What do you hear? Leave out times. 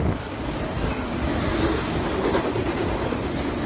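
Double-stack container freight train passing close by: the steady rumble of steel wheels on rail with an irregular clickety-clack.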